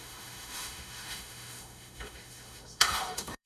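Diced chicken sizzling steadily in butter in a cast iron skillet, with a short loud clatter about two and a half seconds in.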